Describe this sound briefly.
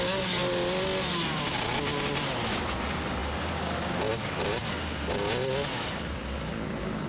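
Onboard sound of a 125cc micro sprint car engine at racing speed, its pitch rising and falling with the throttle.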